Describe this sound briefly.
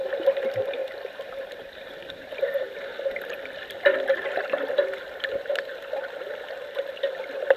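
Underwater sound picked up by a submerged camera: a steady muffled wash of water with a constant low hum and a few small clicks.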